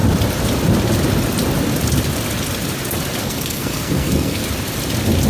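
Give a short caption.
Steady rain falling.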